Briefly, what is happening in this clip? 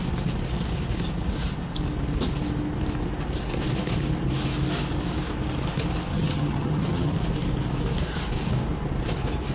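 Eating fish and rice by hand in a plastic glove: the glove crinkles and fingers scrape and tap against a stainless steel tray, with scattered small clicks, over a steady low hum.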